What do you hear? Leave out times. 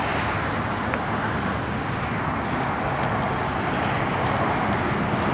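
Skateboard wheels rolling on concrete.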